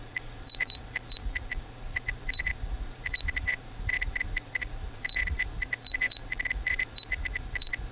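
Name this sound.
PC speaker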